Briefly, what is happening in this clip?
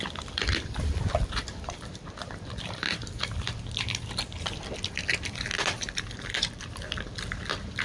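A dog chewing raw turkey wings cut in half, the bones crunching between its teeth in irregular bites.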